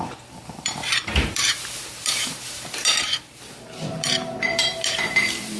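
Fork and utensils clinking and scraping against a dinner plate while eating: a string of sharp taps, with a dull thump about a second in.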